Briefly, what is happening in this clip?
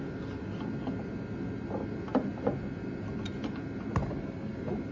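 A few sharp metallic clicks and knocks from a hand tool on a long extension bar, worked against the transmission bellhousing under the car.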